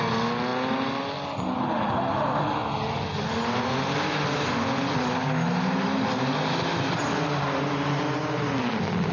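Drift car engine revving hard, its pitch rising and falling again and again as the car slides past, with tyre squeal and skidding under it.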